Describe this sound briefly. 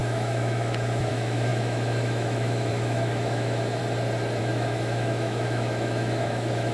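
Carpet shampoo machine's motor running with a steady, unchanging hum.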